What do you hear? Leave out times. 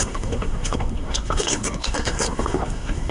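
A person eating seafood close to the microphone: biting, chewing and crunching, with many short sharp clicks at irregular intervals.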